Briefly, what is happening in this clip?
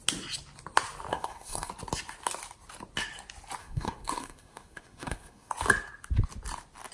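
Soft modelling clay being peeled away from a plastic tray and handled: irregular crackling and soft tearing, with a few dull knocks of the plastic.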